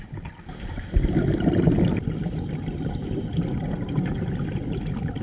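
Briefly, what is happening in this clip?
Open-circuit scuba regulator breathing underwater.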